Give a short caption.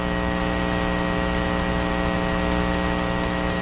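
A steady electrical hum made of many tones.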